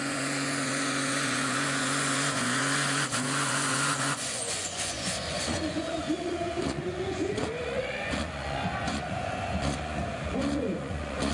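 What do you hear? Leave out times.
Pulling tractor's engine at full throttle, a steady heavy drone as it hauls the weight sled down the track.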